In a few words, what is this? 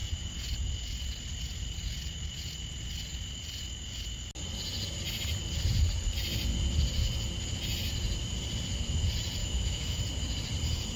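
crickets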